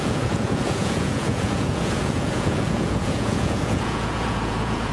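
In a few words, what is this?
boat engine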